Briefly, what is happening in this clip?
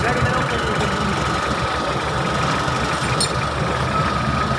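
A Toyota Hilux pickup's engine idles steadily.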